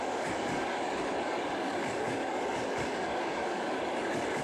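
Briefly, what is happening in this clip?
Passenger coaches of a long-distance train rolling past, their wheels clattering over the rail joints in a steady rumble.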